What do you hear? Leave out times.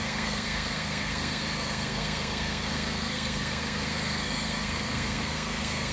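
Gas preheating torch burning steadily at a thermite rail-weld mould over a low steady hum.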